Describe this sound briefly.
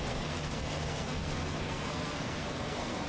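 Steady airy rush and low motor hum of restoration drying equipment, floor air movers and a dehumidifier, running to dry out a flooded building.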